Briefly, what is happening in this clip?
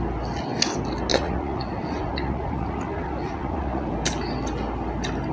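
Eating crisp fruit: a few short, sharp bite and chewing clicks scattered over a steady background hiss and low hum.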